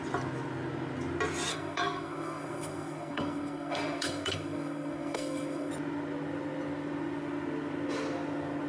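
Light clinks and taps of a pan and a wooden spatula against a ceramic serving dish as cooked bean sprouts are tipped in and arranged: about eight sharp clinks in the first half, then only a steady low hum.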